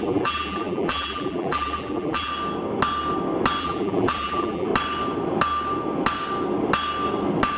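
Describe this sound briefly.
Hand hammer striking a hot steel oak leaf clamped in a bench vise: quick, uneven blows over a steady rushing noise.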